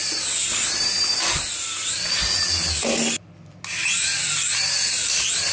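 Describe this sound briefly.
Toy RC helicopter's small electric rotor motors whining at a high pitch, the pitch rising and falling again and again as the throttle changes.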